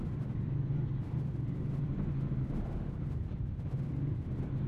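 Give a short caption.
A UTV's engine running steadily while driving along a dirt trail, heard from on board. Its low note holds an even pitch with only slight rises and falls.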